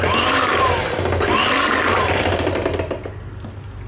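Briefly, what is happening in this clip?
Electric hand mixer beating runny chocolate cake batter in a bowl as hot water is mixed in a little at a time.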